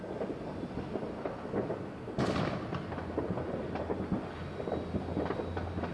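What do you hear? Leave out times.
Distant Fourth of July fireworks going off: a constant rumble and crackle of overlapping booms.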